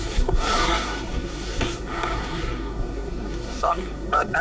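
A man breathing heavily, then four short touch-tone keypad beeps near the end as a number is dialed on a cell phone.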